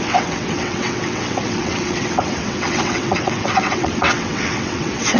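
A marker pen writing on paper: faint, intermittent scratching strokes of the tip as a line of words is written.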